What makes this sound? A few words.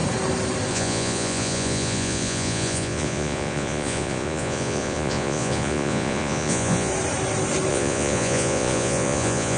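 bus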